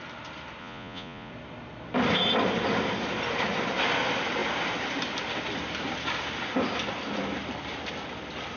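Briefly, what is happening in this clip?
A wrecking ball striking a partly demolished building.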